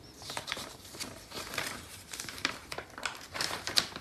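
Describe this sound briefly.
Cardboard box and a clear plastic bag being handled during unpacking: crinkling and rustling in bursts.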